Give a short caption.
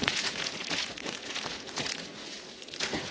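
Dry straw fringe of a toy centipede crackling and rustling as a cat grabs, bites and kicks at it on a bedsheet.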